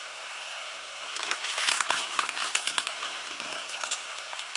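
Clear plastic food tray crinkling and crackling as it is handled, starting about one and a half seconds in.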